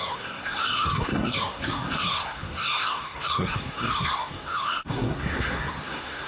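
Birds calling: many short, falling calls in quick succession, overlapping. They cut off suddenly about four and a half seconds in.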